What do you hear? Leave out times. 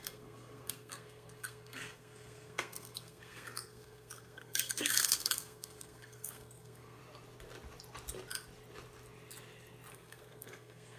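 Tortilla chips being eaten.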